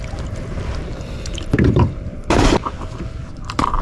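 Handling noises as a bass is landed in a kayak: a couple of sharp knocks a little under two seconds in, then a short rush of noise about half a second later, with a few lighter knocks near the end.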